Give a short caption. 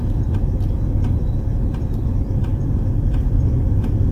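Steady low rumble of a car idling at a standstill, heard from inside the cabin.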